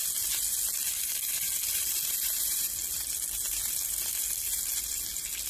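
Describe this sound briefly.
Mutton sizzling in a miniature cast-iron frying pan.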